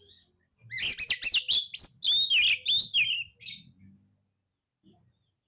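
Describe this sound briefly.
Oriental magpie-robin (kacer) singing loud phrases of quick, swooping whistled notes.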